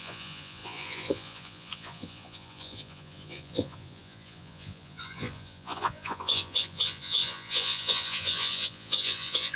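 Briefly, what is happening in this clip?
Scrambled eggs sizzling in a steel wok while a metal ladle stirs them, scraping and clinking against the pan.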